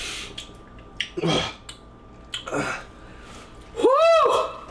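Human distress sounds from the burn of extremely hot noodles: breathy exhales and short groans, then a loud, high-pitched cry that rises and falls about four seconds in.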